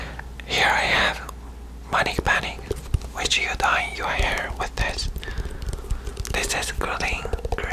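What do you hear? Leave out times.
Fast fingertip and fingernail tapping on small hand-held containers close to the microphone: a quick, continuous patter of light clicks, with louder scratchy or whispered patches now and then.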